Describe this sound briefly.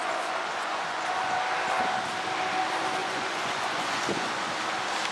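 Steady outdoor background hiss of wind and rustling leaves.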